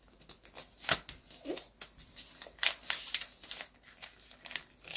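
Square of origami paper being folded and creased by hand: soft, irregular rustles and crinkles, with a few sharper crackles as the folds are pressed.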